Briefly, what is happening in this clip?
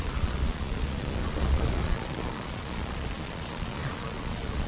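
Heavy hurricane rain pouring down, over a steady low rumble that rises and falls.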